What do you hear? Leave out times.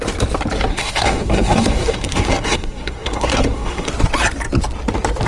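Wiring harness, connectors and plastic being pushed into a car dash opening: scattered small clicks and rustling.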